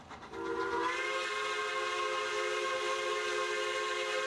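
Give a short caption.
Steam locomotive chime whistle blowing long steady blasts, several notes sounding together, each sagging slightly in pitch as it cuts off. There are three blasts.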